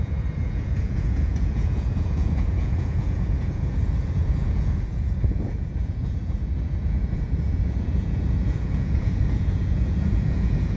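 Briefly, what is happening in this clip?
Freight train passing: a steady, continuous rumble and clatter of wheels on rail.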